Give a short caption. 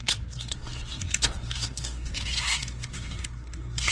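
Milwaukee M18 cordless drill with a nut-driver bit running in short bursts to loosen the clamp bands on no-hub couplings of a cast-iron drain pipe, with clicks and rattles of the pipe and fittings being handled.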